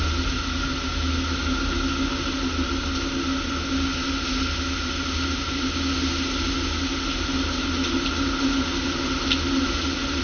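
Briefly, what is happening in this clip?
Heavy rain pouring down in a violent storm: a steady, even hiss with a low rumble underneath.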